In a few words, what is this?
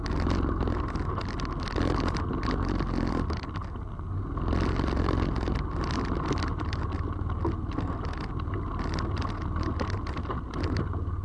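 vehicle engine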